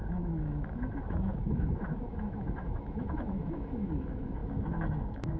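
Steady low rumble of a moving double-decker bus heard from its open top deck, with wind buffeting the microphone. A single sharp click near the end.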